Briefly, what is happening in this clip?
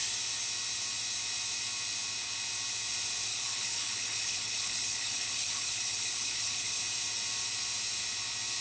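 Small grinding wheel spinning on a Sherline spindle, a steady mechanical whine over a low hum.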